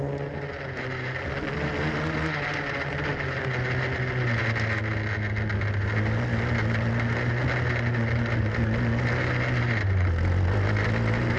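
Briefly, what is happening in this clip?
Racing grass kart's small engine running hard, heard on board, its pitch dipping and climbing again several times with the throttle.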